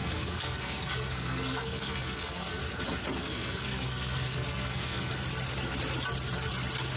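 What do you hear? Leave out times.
Fully automatic horizontal band saw cutting metal bar stock with coolant flowing on the blade: a steady hiss of the cut over a low motor hum, with scattered sharp ticks.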